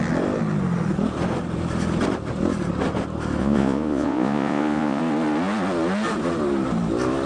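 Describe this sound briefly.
Suzuki RM-Z250 four-stroke single-cylinder motocross engine under hard riding, its pitch rising and falling again and again as it is revved out, shifted and backed off.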